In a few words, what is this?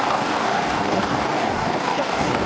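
tractor engine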